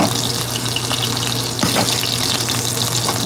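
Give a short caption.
Breaded calamari rings frying in shallow oil in a square pan: a steady, high sizzle.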